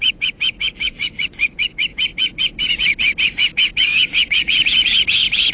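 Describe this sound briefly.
Ospreys calling on the nest.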